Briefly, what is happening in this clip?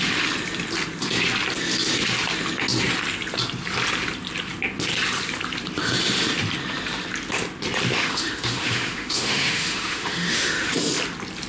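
A bare hand squelching through a marinade of small fish, sliced onions and sour cream in a metal bowl: an irregular run of wet squishes and slaps.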